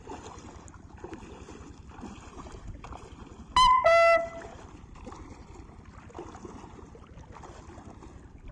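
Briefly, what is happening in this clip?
Splashing footsteps of a person wading through shallow water.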